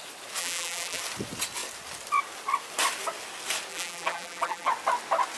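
Hen clucking in short notes: a couple about two seconds in, then a quicker run of about four or five a second near the end, with faint scuffs and a knock while it is being handled.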